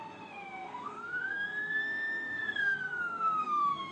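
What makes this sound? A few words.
fire engine siren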